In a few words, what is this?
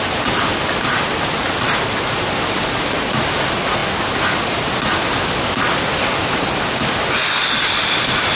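clicks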